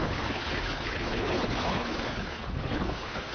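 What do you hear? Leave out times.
A few quiet knocks.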